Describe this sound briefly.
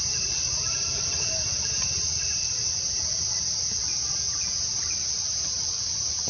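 Insects droning steadily on one high pitch without a break.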